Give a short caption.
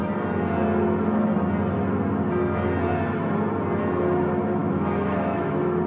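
The swinging bells of Notre-Dame de Paris cathedral rung together in plenum, the Grand Solemnel peal. Many bells of different pitches strike over and over, their tones overlapping in a dense, continuous clangour, with a large bell swinging close by.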